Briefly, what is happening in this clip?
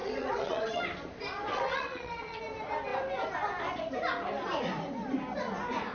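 Many children talking at once in a classroom: a continuous, overlapping chatter of young voices with no single speaker standing out.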